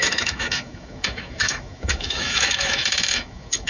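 Small plastic LEGO minifigure parts clicking lightly against each other and the tabletop as hands sort through a loose pile: scattered faint clicks, with a quick run of them about three seconds in.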